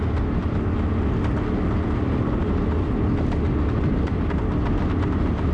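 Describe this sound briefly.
Motor scooter running at a steady cruise, its engine a constant hum under the rush of road and wind noise.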